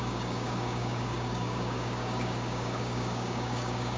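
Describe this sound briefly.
Steady low hum with a constant hiss of water, from a reef aquarium's pumps and water circulation.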